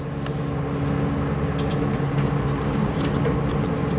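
Vinyl electrical tape (3M Super 33+) being pulled off the roll and wrapped around a wire splice, a few faint crackles and clicks, over a steady low hum.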